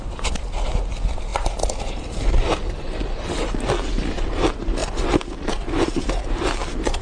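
Close-miked crunching of shaved ice being chewed, mixed with a metal spoon scraping and digging through a bowl of shaved ice: a dense run of crisp, irregular crunches.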